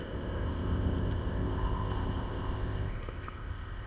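A motorcycle's engine running at low speed in city traffic, heard from the bike itself as a steady low rumble with road noise.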